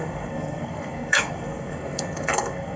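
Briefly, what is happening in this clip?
Metal twist-off jar lids clinking against an enamel saucepan and each other as they are dropped into hot water to sterilise.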